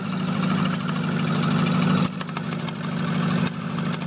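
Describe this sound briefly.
An old tractor engine running hard at high throttle, its pitch wavering as the rear wheels spin in snow.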